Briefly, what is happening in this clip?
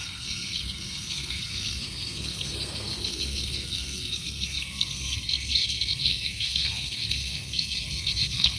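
Dense, high-pitched twittering of a large flock of swiftlets hawking for insects over the rice fields.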